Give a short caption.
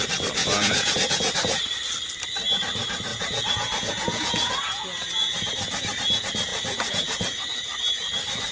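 A kitchen knife sawing and scraping through raw pork on a plastic bag, over the steady high chirring of night insects.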